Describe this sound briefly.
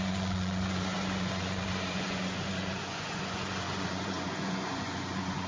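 Kubota crawler combine harvester running under load as it harvests rice.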